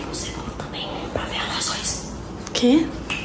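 Hushed, whispered speech, with a short spoken phrase near the end.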